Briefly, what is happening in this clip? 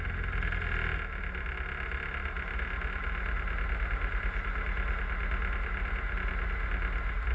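BMW 318is rally car's four-cylinder engine running as the car rolls slowly, with a heavy low drone.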